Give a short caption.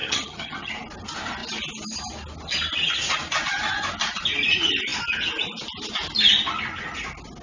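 Budgerigars chattering and warbling: a continuous stream of overlapping chirps.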